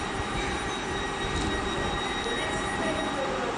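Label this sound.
electric train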